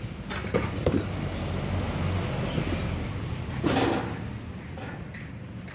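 A cardboard shipping box and the hedge trimmer inside it being handled: two sharp knocks about half a second in, then a louder rustling scrape past the middle. A steady low hum runs underneath.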